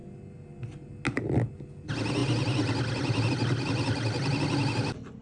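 Small electric mini food chopper running for about three seconds, its blades whirring and rattling through shallots, garlic, red chillies and candlenuts to make a spice paste, then cutting off suddenly. A couple of sharp knocks come just before it starts as the lid goes on.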